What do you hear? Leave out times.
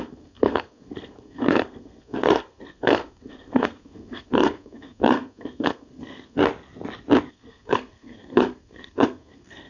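Lumps of white chalk being bitten and chewed with loud crunching.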